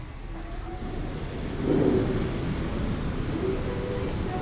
中正示範市場, Hsinchu City - New market
in the new market, vendors peddling, Combined with shopping malls and markets
Hsinchu City, Taiwan, 26 August 2017